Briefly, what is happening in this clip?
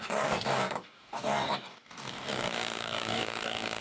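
Building work.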